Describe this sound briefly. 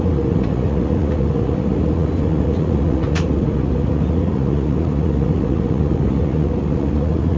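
Steady in-flight cabin noise of an Airbus A320neo heard from a window seat: a loud, even drone of the engines and rushing air, with a steady hum and a few faint ticks.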